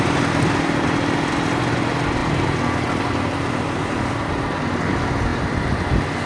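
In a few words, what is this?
engine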